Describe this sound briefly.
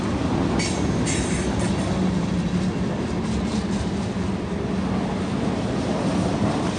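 Freight train cars rolling past on a curve: a steady rumble of steel wheels on rail.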